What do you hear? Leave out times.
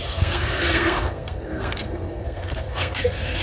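Pages of a small paperback guidebook being leafed through: faint paper rustling.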